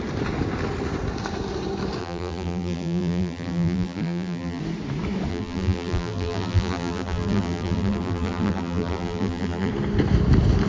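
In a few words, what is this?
jet ski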